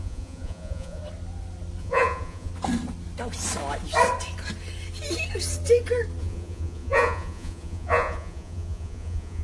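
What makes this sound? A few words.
dog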